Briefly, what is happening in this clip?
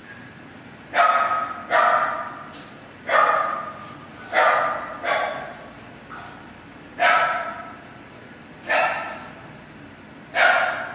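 A dog in an animal shelter kennel block barking repeatedly.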